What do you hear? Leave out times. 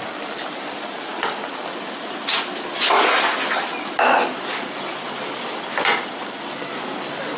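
Thick tomato gravy sizzling steadily in a metal kadai while a steel spoon stirs it, scraping and clicking against the pan several times.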